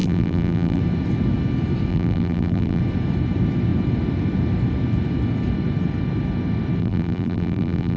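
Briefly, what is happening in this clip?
Cabin noise of a jet airliner on final approach.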